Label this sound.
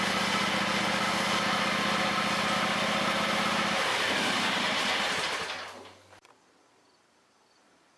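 lawn tractor engine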